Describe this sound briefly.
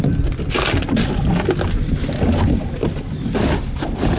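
Plastic bags rustling and drink bottles and cans clinking and knocking as a boat's fish box is rummaged through, with scattered sharp knocks, over a steady low rumble of wind and boat.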